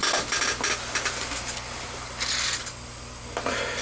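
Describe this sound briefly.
A sheet-aluminum tray is handled with small aluminum gas checks loose in it, giving scattered light clicks, taps and scrapes.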